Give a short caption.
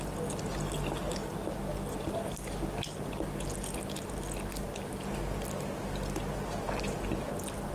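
Close-miked biting and chewing of a cooked incubated chicken egg, with sharp wet mouth clicks scattered throughout.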